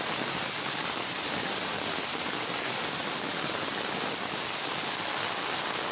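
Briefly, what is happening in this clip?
Heavy rain pouring down, a steady dense hiss.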